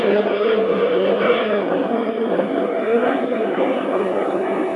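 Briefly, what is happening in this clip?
Boeing 767-300's twin turbofan engines at takeoff thrust as the airliner lifts off and climbs away.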